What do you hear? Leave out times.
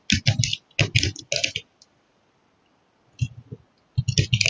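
Typing on a computer keyboard.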